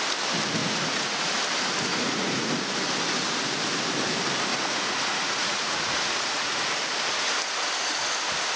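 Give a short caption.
Heavy rain pouring steadily through a thunderstorm.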